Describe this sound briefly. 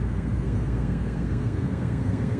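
Small car ferry's engine running steadily under way, a deep continuous drone, with the rush of propeller wash churning behind the stern.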